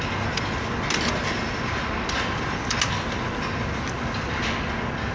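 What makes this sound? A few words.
rifle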